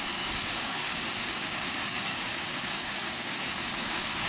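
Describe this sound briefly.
Sentinel steam waggon boiler being blown down: a loud, steady hiss of steam and water blasting out of the blowdown valve at the base of the boiler under pressure.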